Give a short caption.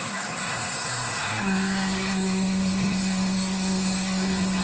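Tormach PCNC 1100 CNC milling machine cutting titanium under flood coolant: a steady spindle whine over the splash of the coolant.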